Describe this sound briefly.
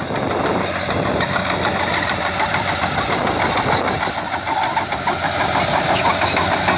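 Caterpillar D5N crawler bulldozer's diesel engine running steadily under load, with rapid clanking from its steel tracks as it moves over the earth. The engine note shifts a few times as it works.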